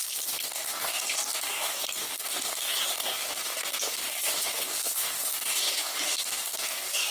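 Hot oil sizzling and crackling as a ball of tel pitha (rice-flour and jaggery batter) deep-fries in an earthenware kadai, with light clicks and scrapes of a wire spider skimmer against the pot as the ball is turned.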